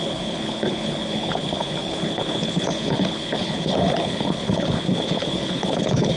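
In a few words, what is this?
knocks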